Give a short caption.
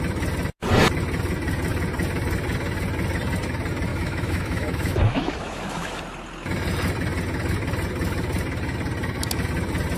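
Tractor engine running steadily.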